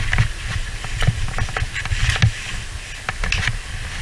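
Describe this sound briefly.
Handling and movement noise from a body-worn camera.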